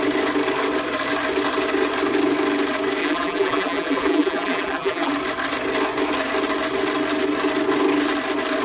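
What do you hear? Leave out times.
A 2M112 bench drilling machine runs at about 1400 rpm, used as a milling machine, with an end mill cutting an oiled keyway into a shaft.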